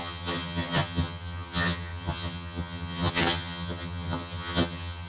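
Scattered soft knocks and rustles as a person climbs into a cardboard display bin of plastic-wrapped pillows and lands among them. The loudest comes about three and a half seconds in.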